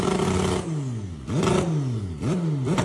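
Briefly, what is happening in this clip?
Motorcycle engine holding a steady high note with wind rush at highway speed.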